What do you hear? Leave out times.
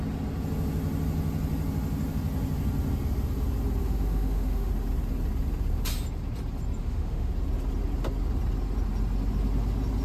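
The air-cooled Deutz V10 diesel of a 1978 Magirus Deutz 310D22 truck pulling on the road, heard from inside the cab.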